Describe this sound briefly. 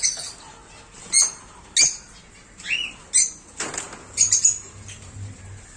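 A flock of peach-faced lovebirds in a cage chattering in short, sharp, high-pitched chirps and squeaks.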